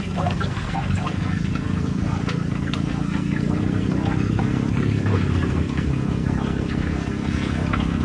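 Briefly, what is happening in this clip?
River water lapping and trickling against a wooden jetty, with small splashes throughout.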